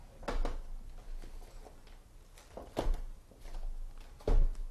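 Sealed cardboard trading-card hobby boxes being handled and set down onto a stack: a few dull thuds, about half a second in, three seconds in, and the loudest near the end, with light handling rustle between.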